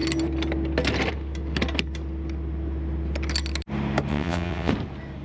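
A semi truck's steady engine hum under a run of sharp metallic clicks and clanks from the trailer's door lock rod and latch hardware being handled. Just before two-thirds of the way through the sound cuts abruptly to a different steady hum, with one more knock.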